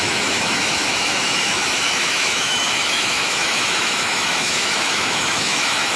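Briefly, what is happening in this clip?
Shockwave jet truck's three Pratt & Whitney J34 jet engines running at full power with afterburners lit.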